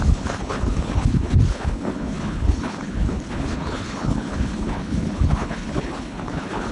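Footsteps in snow, an irregular series of soft thuds, with one sharp thump about one and a half seconds in.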